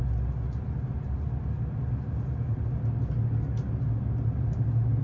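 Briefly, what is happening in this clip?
Steady low rumble of a moving vehicle, with a few faint clicks.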